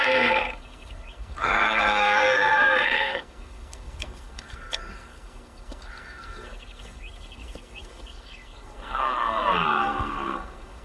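Tube deer call blown to imitate a red deer stag's rutting bellow. Two long, loud bellows come in the first three and a half seconds. A third bellow comes near the end and falls in pitch as it ends.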